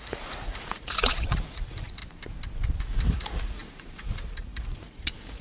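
Close handling noise from the angler's own movements: rustling and scattered sharp clicks and knocks, with a short hissing burst about half a second in and a low rumble around the middle.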